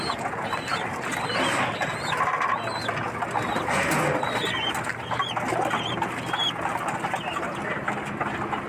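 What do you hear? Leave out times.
Pigeon-loft bird sounds.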